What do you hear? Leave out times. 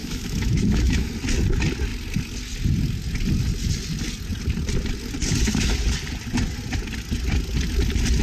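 YT Capra mountain bike descending a rough trail: wind buffets the microphone while the tyres roll over dirt and roots, with rattling and sharp knocks from the bike.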